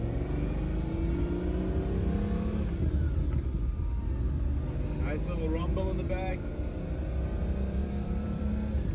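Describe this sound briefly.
A 1989 Lamborghini Countach 25th Anniversary's 5.2-litre V12, heard from inside the cabin as the car accelerates.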